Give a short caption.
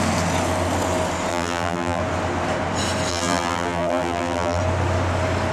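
Steady low hum and rumble of an indoor ice rink.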